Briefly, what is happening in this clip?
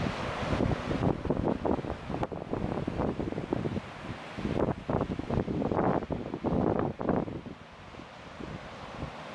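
Wind buffeting the microphone in irregular gusts over the steady wash of surf breaking on a sandy beach.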